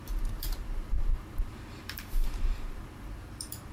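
A few scattered clicks of a computer keyboard and mouse, with dull low knocks in between, the loudest about a second in.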